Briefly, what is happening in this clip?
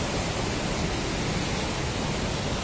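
Steady rush of the Krimml Waterfalls, the Krimmler Ache crashing down a rocky cascade in a dense, unbroken noise of falling water and spray.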